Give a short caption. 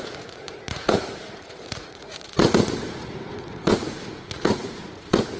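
A 36-shot consumer firework cake (the "Spider Man" cake) firing its shots one after another.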